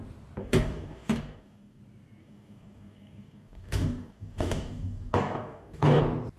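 Metal bakeware being handled and set down: a springform cake pan and baking tray knocking and clattering, six sharp knocks with a short ring, two early and four closer together later, the last the loudest.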